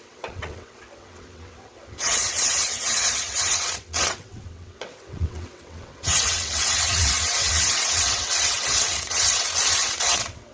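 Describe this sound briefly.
Battery-powered cordless drill-driver running bolts in, in bursts.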